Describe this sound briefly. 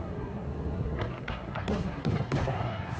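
Fireworks display: aerial shells bursting in quick, irregular succession, sharp bangs over a continuous low rumble.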